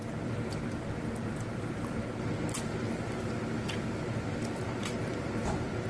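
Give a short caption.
Eating sounds from someone working through saucy chicken wings.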